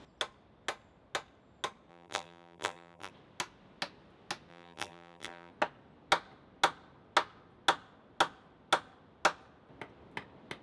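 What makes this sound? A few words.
hammer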